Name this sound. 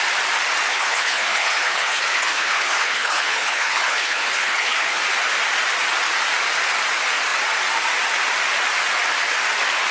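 audience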